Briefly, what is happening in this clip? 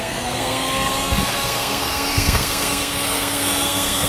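Countertop blender motor running, grinding soaked dates with almond butter into a thick paste.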